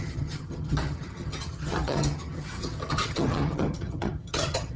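Sheet-metal back panel of a stove being positioned by hand, giving several faint knocks and light scrapes, more of them in the second half.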